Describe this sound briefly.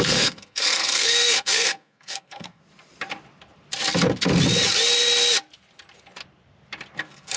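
Milwaukee M12 Fuel 3/8-inch cordless ratchet whirring in bursts as it spins out the 12 mm oil filter housing bolts.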